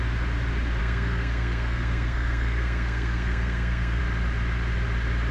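Cessna 152's four-cylinder Lycoming engine and propeller droning steadily, heard inside the small cabin on final approach, with no change in pitch.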